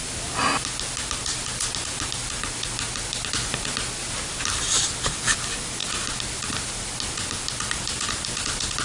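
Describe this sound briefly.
Fingernails tapping and scratching on a clear plastic snorkel mask.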